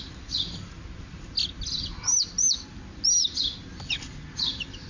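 Young chickens peeping repeatedly in short chirps, with three loud, arching peeps about halfway through.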